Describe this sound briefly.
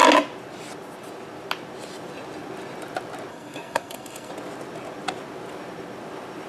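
Small hard objects handled on a workbench.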